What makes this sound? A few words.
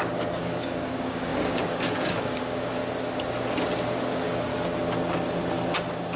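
machine hum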